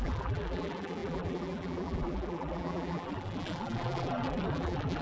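Wind rumbling on the microphone over a steady low road rumble, with a short low hum swelling about three and a half seconds in.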